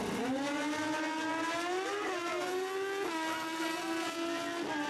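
Two drag-racing sport bikes launch from the line and accelerate hard down the strip. Their engine pitch climbs, then drops back sharply at each quick upshift.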